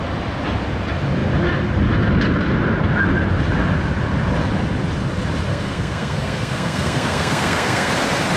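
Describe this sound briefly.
Launch wave from a cargo ship's side launch rushing across the river and washing over the bank, a steady churn of water with wind on the microphone.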